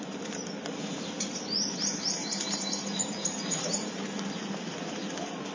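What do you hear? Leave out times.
Pet cage birds chirping.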